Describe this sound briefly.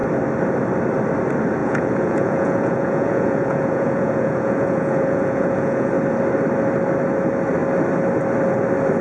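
Airbus A320 cabin noise in the climb after takeoff: the jet engines at climb power and rushing airflow, an even, unbroken roar with a steady droning tone over it.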